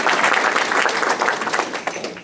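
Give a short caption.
Audience applauding.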